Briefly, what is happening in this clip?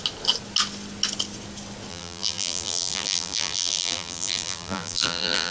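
Light clicks, taps and rustles of gloved hands working a new capacitor into a distributor housing, small metal parts knocking and scraping against each other at irregular intervals.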